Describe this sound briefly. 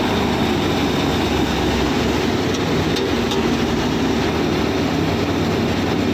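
Miniature model wheat thresher running steadily.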